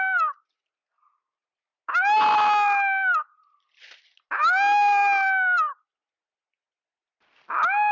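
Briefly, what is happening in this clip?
Four-week-old wolf cub's first attempts at howling.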